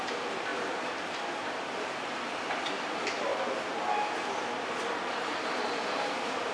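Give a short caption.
Indistinct background voices over a steady noisy hum.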